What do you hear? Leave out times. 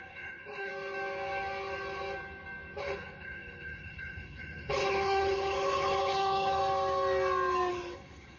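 Metrolink commuter train's air horn, a multi-note chord, sounding the grade-crossing pattern: two long blasts, a short one.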